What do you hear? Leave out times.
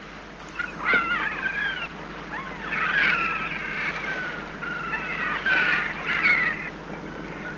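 Gulls calling.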